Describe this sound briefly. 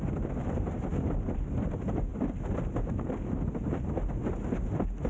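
Wind buffeting the microphone, with the rush and slap of water under a board planing fast over the water. Steady throughout with constant crackling gusts.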